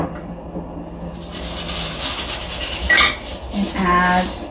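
Cocktail poured from a glass mason jar through a small hand strainer into a drinking glass: a light trickle of liquid, then about three seconds in a sharp clink against the glass, the loudest sound. A short humming tone follows near the end.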